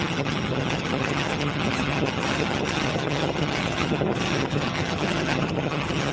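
Steady rush of wind buffeting the microphone of a moving vehicle, over the low noise of the vehicle and road.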